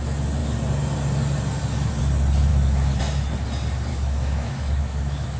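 A low, steady motor rumble with a steady low hum in it, swelling a little in the middle.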